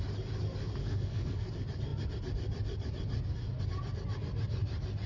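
Dry red dirt blocks being rubbed against each other and crumbled by hand, a gritty scraping crunch of grains grinding off into loose powder. The fine high crackle thins out near the end as the blocks break into chunks.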